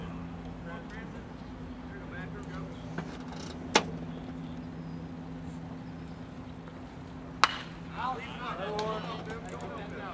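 A baseball pitch smacking into the catcher's leather mitt with a sharp pop about three-quarters of the way through, the loudest sound, after an earlier, smaller crack. A steady low two-tone hum runs underneath throughout, and voices chatter near the end.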